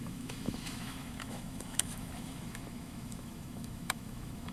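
Very young kitten purring, a steady low rumble, with three or four sharp little clicks over it.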